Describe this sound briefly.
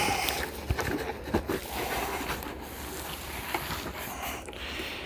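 Plastic trim and cargo-area lining being worked loose by hand, with scraping rubs and scattered small clicks and knocks.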